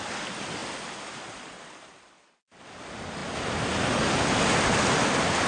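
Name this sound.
waves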